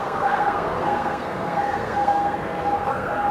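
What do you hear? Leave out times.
A siren wailing.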